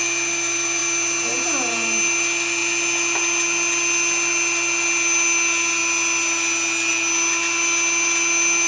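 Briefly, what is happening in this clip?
Dremel rotary tool running with a steady whine while its sanding drum files down a great horned owl's talon, shortening and blunting it.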